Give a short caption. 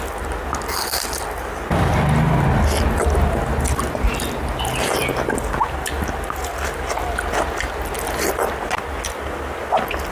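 A person eating rice mixed with beet paste and dal by hand: chewing and mouth sounds, with many scattered sharp clicks and smacks.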